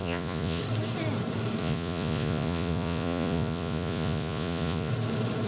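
A steady low mechanical hum with a hiss over it, and faint voices underneath.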